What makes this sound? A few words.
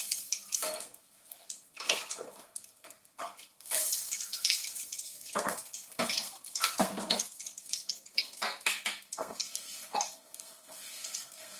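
wok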